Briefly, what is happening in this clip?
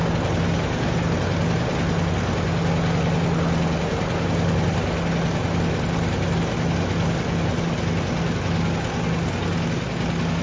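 Stinson L-1's Lycoming R-680 nine-cylinder radial engine running steadily on the ground with the propeller turning.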